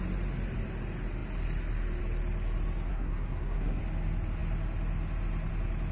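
A large engine idling steadily, with a constant low hum.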